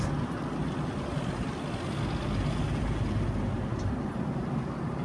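Wind buffeting a phone's microphone, giving a steady, uneven low rumble.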